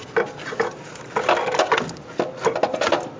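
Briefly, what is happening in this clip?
A car alternator being handled and worked into its mounting in the engine bay.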